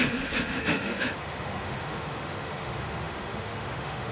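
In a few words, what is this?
scraping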